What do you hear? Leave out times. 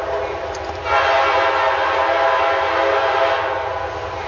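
A grade-crossing bell rings in steady, rapid strikes.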